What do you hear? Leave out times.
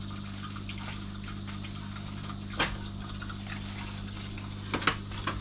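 Aquarium equipment running: a steady low hum with water bubbling and trickling, and a few soft clicks.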